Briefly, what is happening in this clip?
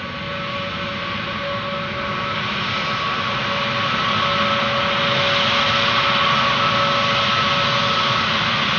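Korean Air Airbus A321neo taxiing at low power, its twin turbofan engines giving a steady whine with a few held tones. It grows gradually louder as the airliner turns and comes closer.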